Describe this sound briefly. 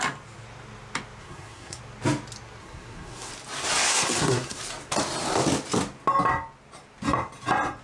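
Small plastic toilet-seat bolts, washers and porcelain parts being handled: scattered clicks and clinks.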